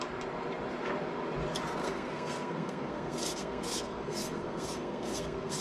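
Silicone spatula stirring sugar syrup in a stainless steel pot, scraping across the pot's bottom and sides. From about three seconds in the strokes come regularly, two to three a second.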